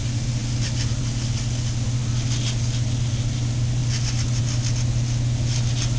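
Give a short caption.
RC model servos driving the ailerons in short bursts of high buzzing and clicking, again and again, over a steady low hum.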